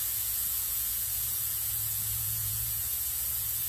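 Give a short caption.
Air hissing steadily out of a riding lawn mower tire's valve stem as the valve is held open, letting pressure down after the bead has been seated with extra air.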